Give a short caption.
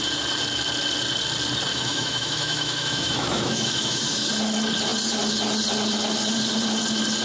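Metal lathe running with its chuck spinning as a hand-fed cutting tool turns down a metal workpiece: a steady high whine.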